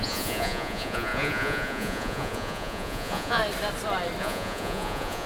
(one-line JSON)
{"title": "dubai, airport, duty free zone", "date": "2011-02-14 14:14:00", "description": "walking inside the airports duty free zone - beeps of the cash machines, people passing by and talking in different languages, an anouncement\ninternational soundmap - social ambiences and topographic field recordings", "latitude": "25.26", "longitude": "55.37", "altitude": "3", "timezone": "Asia/Dubai"}